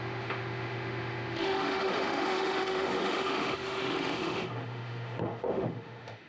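Harbor Freight 10 x 18 benchtop mini wood lathe running with a steady hum, while wood on the spinning spindle is worked for about three seconds, a loud scraping hiss. There is a click about five and a half seconds in, and then the motor's hum dies away as the lathe is switched off.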